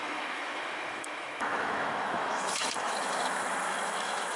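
Steady background hum of distant road traffic, then about two and a half seconds in two quick sharp swishes as a long surf-casting rod is whipped through a cast.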